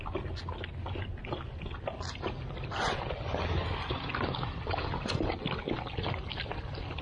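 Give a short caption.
Several Central Asian Shepherd puppies eating dry kibble from a metal tray: a steady stream of quick crunches and clicks as the pellets are chewed and pushed about the tray.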